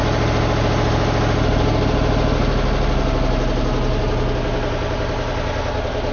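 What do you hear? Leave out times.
Dennis RS130 fire engine's engine running steadily as the truck drives along, heard from inside the cab.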